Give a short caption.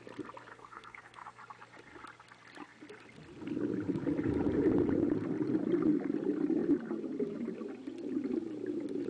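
Underwater recording of a man blowing air out through his mouth and nose.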